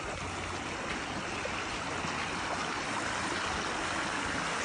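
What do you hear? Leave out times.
Small stream of water running and trickling over rocks, a steady rush that grows gradually louder.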